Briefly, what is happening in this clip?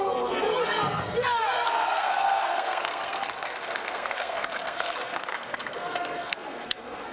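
A futsal ball being kicked and bouncing on a sports-hall floor, with sharp knocks echoing in the large hall. Players' shouts run throughout.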